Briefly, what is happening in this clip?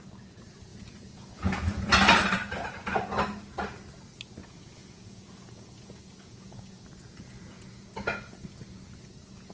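A Pomeranian growling in several long bursts while guarding its food from a larger dog.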